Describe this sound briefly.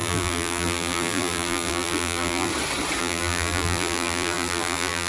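Many small fountain jets falling into a pond, a steady spatter and splash of water drops on the water's surface.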